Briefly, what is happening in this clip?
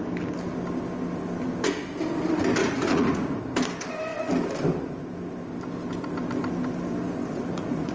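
Polychem PC102 semi-automatic plastic strapping machine running with a steady hum. Several times it goes through a strapping cycle, a burst of whirring and clicking as it draws a plastic band tight around a box and feeds out fresh strap.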